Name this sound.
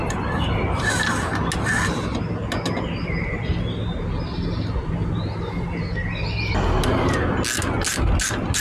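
bicycle repair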